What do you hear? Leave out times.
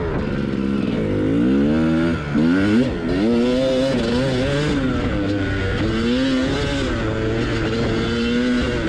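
Single-cylinder two-stroke engine of a 2001 Kawasaki KX250 dirt bike running under load, its pitch rising and falling over and over as the throttle is opened and closed.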